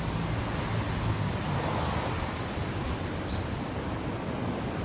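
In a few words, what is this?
rain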